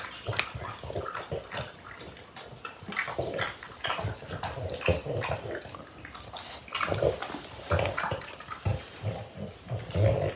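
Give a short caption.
Two French bulldogs chewing food taken from a hand and smacking and licking their lips, a faint run of small irregular clicks and smacks.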